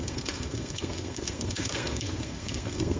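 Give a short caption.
Wood fire crackling.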